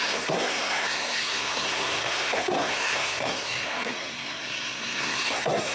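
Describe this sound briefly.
Clockwork wind-up toys running on a tabletop: a steady whirring buzz of their spring motors with irregular plastic clicks and knocks as they shuffle about.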